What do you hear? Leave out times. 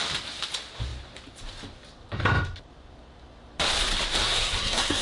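Knocks and clatter of a plastic gas jug being handled and tried in a metal hitch carrier.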